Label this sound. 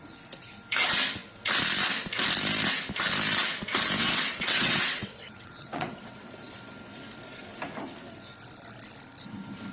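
spray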